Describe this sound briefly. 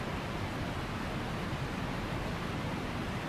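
Steady rushing of flowing floodwater.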